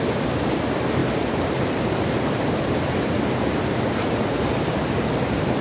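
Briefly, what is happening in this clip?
A shallow rocky stream pouring over small cascades between boulders: steady, unbroken rushing water.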